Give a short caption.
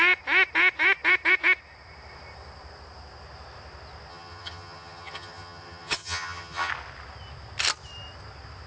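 Duck call blown in a quick run of about seven loud, evenly spaced quacks, the call used to draw a retriever's eyes to a mark.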